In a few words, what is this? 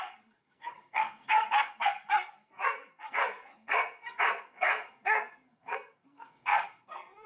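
dog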